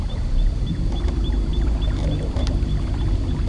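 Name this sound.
trolling motor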